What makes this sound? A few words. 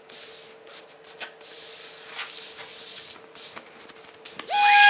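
sander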